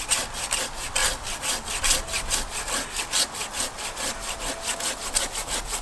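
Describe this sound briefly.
Oregon 330mm curved Japanese pruning hand saw cutting through a green eucalyptus branch.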